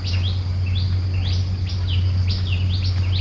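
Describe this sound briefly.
Forest ambience.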